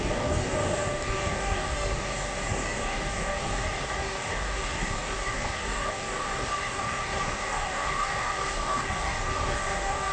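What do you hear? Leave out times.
An ICE high-speed train passes at speed, a steady rolling rush with a held whine.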